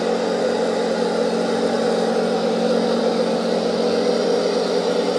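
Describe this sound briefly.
Radio-controlled scale model vehicle running, a steady engine-like drone mixed with the whir of its electric drive, its pitch sweeping up and down as it drives.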